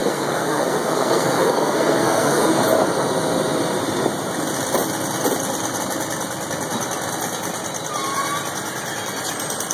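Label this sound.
electric train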